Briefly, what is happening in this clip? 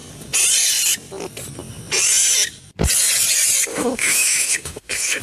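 Flying foxes (kalong fruit bats) screeching: a string of harsh, hissing shrieks, one after another with short gaps.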